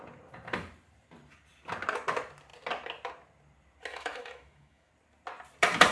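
Hollow plastic toy car handled on a tabletop: clusters of short plastic knocks, clatters and wheel rattles, with the loudest clack about five and a half seconds in as the car is set down.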